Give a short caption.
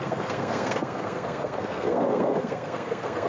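A vehicle driving along, its running noise mixed with wind buffeting the microphone, which swells in a few louder gusts.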